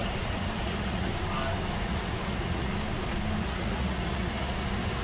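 Steady low rumble and hum of a Dubai Metro train, with one sharp click about three seconds in.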